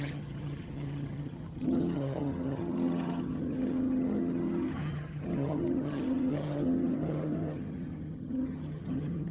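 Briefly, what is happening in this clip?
Kawasaki KX450F dirt bike's single-cylinder four-stroke engine under riding load, its pitch repeatedly climbing and dropping as the throttle is opened and closed.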